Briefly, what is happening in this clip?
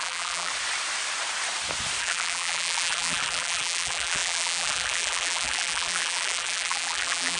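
A cascading waterfall rushing steadily over limestone rock, a loud, even hiss of water.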